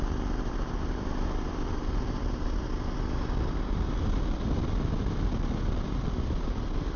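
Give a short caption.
Suzuki V-Strom 1000 motorcycle cruising at highway speed: a steady engine drone under heavy wind rush over the microphone.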